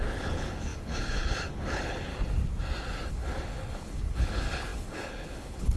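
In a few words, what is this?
breathing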